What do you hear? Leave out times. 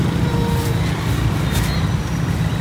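Steady street traffic, mostly passing motorbikes, heard as a continuous low rumble.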